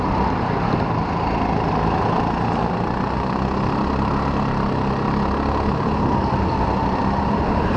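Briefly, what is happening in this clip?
Sodi RT8 racing kart's engine running hard, heard close up on board, with its pitch rising and dipping as the throttle is worked through the corners.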